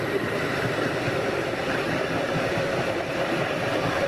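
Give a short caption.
Two coupled Stadler FLIRT electric multiple units (BRB class 1430) rolling past close by: steady wheel-on-rail running noise with a steady hum over it, growing slightly louder.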